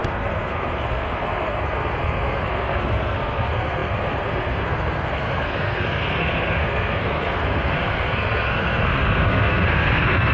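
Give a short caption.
A jet airliner's engines growing steadily louder as the aircraft comes close.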